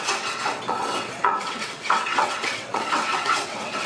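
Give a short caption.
Pepper and onion being ground by hand in a ridged earthenware grinding bowl: a steady, irregular run of scraping and knocking against the clay.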